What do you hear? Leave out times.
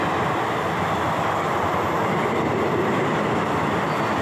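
Indian Railways express train passing at speed.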